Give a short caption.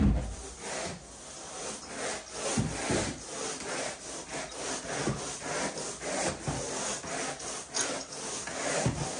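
Carpet grooming rake dragged back and forth through freshly cleaned carpet pile in quick, repeated rasping strokes.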